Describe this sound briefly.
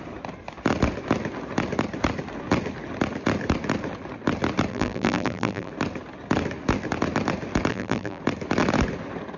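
Fireworks display.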